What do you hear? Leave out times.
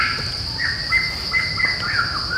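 Birds chirping over and over above a steady high whine.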